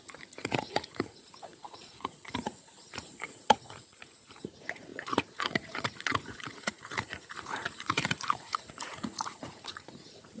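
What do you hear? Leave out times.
A dog chewing food, a quick irregular run of crunches and clicks with short pauses between bouts.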